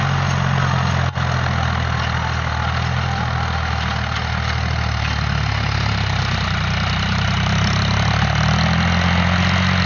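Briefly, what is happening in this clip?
Tractor diesel engine running steadily under load while pulling a rotary tiller through a field.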